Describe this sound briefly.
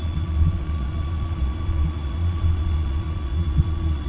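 Rollback tow truck's winch running with a steady whine over the truck's engine rumble as it pulls a wrecked SUV up the tilted bed.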